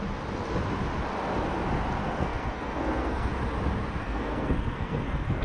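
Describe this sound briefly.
Steady rush of wind and road noise from an electric scooter riding in traffic, with cars running alongside.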